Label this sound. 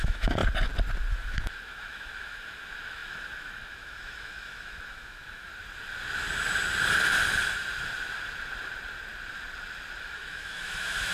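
scuba bubbles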